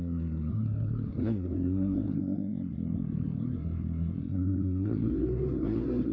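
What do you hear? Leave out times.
Trail motorcycle's engine running under way.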